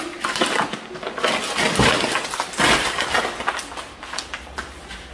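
Plastic grocery packets rustling and crinkling as they are handled, with irregular knocks and clicks. The loudest knock comes about two and a half seconds in.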